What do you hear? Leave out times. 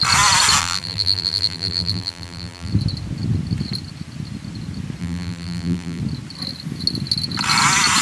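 Insects trilling steadily at a high pitch, cricket-like, over a low rumble.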